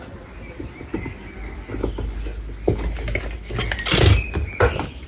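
Light handling clicks of a tape measure and scriber on square metal tube, then two sharp knocks about half a second apart near the end as the short cut lengths of square tube are picked up and knocked against each other and the bench.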